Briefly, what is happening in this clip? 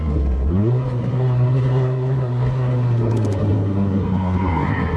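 A Mazda MX-5 Miata NA's four-cylinder engine heard from inside the cabin, driven hard on track: the revs climb and fall repeatedly with throttle and gear changes.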